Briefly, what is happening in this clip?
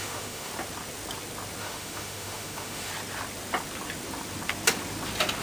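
A clock ticking faintly over a steady low hum.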